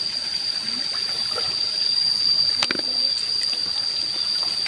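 Hands searching through shallow muddy water among floating plants, with a soft trickle and slosh of water and a sharp click about three seconds in. A steady high-pitched whine sounds in the background.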